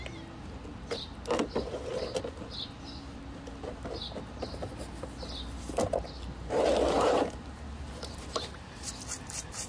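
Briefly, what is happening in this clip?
Paintbrush bristles scrubbing a wet, rough rock in quick strokes and swishing in shallow muddy water, with a few louder strokes.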